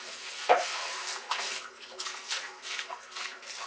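Water splashing in a bathtub, in irregular splashes, with one sharp knock a little under a second in.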